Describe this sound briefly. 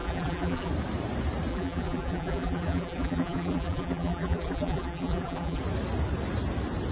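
Steady rushing of fast-flowing floodwater, an even noise with no break.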